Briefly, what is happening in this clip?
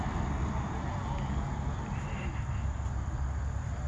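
Outdoor ambience: a steady low rumble with faint voices in the background.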